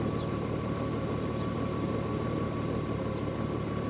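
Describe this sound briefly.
Honda Gold Wing motorcycle engine idling steadily while the bike stands still, with a faint steady high whine and light scattered ticking over it.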